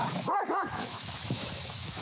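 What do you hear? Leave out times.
Two dogs, a German shepherd and a black shepherd-type dog, barking and yipping in short repeated calls while chasing each other in play.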